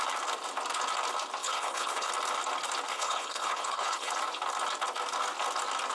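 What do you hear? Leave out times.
Water running out of a drainpipe downspout and splashing steadily into a puddle, a dense fast patter that never pauses.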